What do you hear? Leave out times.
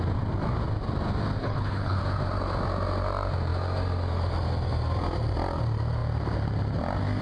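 Chinese 250 cc motorcycle engine running under way through traffic. The engine note steps up and down a few times.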